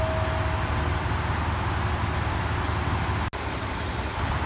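KiHa 200 series diesel railcar idling at a standstill: a steady low engine rumble under a hiss. A steady high tone fades out about a second in, and the sound cuts out for a moment about three and a half seconds in.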